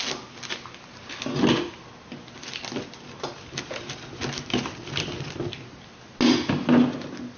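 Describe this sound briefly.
A pizza cutter wheel crunching through baked pizza crust in a run of irregular crackling cuts.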